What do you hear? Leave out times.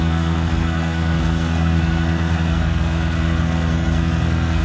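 Yamaha R15 V2's single-cylinder four-stroke engine held at steady high revs during a stationary burnout, the rear tyre spinning against the road. The engine pitch stays flat throughout.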